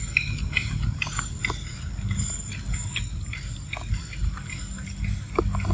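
Macaque biting into and chewing soft, ripe fruit close to the microphone: irregular wet smacks and small clicks of mouth and teeth on the fruit's flesh and skin.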